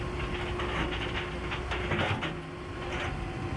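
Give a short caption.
Cat 314E excavator's diesel engine running steadily with a constant whine.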